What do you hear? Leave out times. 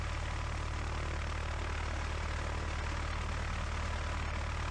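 A Cessna 150's four-cylinder Continental O-200 engine and propeller running steadily at low power, heard close up from outside the aircraft.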